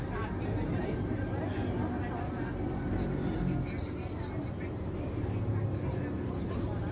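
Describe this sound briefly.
Electric rack-railway train running, heard from inside the car: a steady rumble with a low motor hum, and voices in the background.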